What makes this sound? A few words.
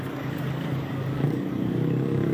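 vehicle engine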